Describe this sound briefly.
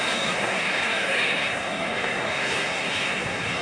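Aircraft turbine engine running with a steady whine and a thin high tone.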